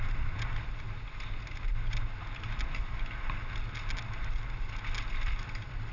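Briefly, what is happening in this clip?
Mountain bike ridden down an enduro trail: wind rushing over the microphone and the bike rattling over rough ground.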